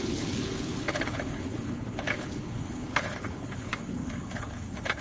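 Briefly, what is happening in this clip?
Whole fish sizzling as it roasts in a frying pan, a dense crackling hiss.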